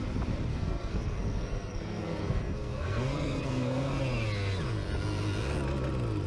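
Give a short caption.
Simson moped's 50 cc single-cylinder two-stroke engine running hard at racing speed, heard from on board with wind rush.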